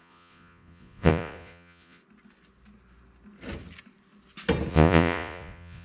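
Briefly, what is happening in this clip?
Metal knocks and clunks from the cast-iron Oliver 1650 power steering box housing being handled while it drains.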